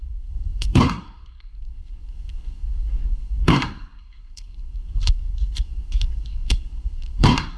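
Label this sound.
pistol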